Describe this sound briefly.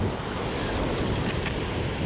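Ocean surf washing over the rocks below, with wind buffeting the microphone. It makes a steady, heavy rumble.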